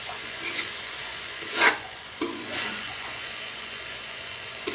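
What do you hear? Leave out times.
Tuna and diced vegetables sizzling in a wok while a metal spatula stirs and scrapes the pan, giving irregular scrapes and knocks over a steady frying hiss.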